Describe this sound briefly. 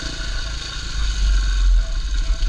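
KTM EXC-F 450's single-cylinder four-stroke engine running as the trail bike is ridden over a rutted dirt lane.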